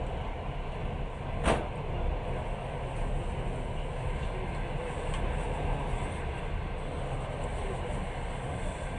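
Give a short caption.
Passenger train running on the rails, heard from inside the carriage as a steady rumble.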